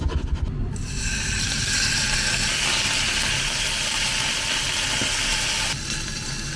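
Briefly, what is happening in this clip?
Kitchen cooking sounds in sequence.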